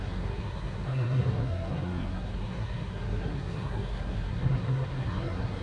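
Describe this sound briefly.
Caterpillar hydraulic excavator's diesel engine running steadily as the boom and bucket dig, heard from inside the cab.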